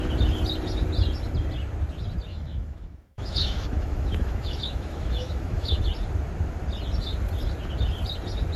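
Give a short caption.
Small songbirds chirping and twittering in short repeated phrases, over a steady low outdoor rumble.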